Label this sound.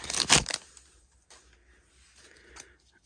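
card pack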